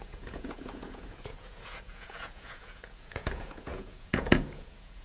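Fingers rubbing an adhesive decal down onto a model rocket's body, soft rustling and scuffing, followed by a few light knocks on the work surface, the loudest pair about four seconds in.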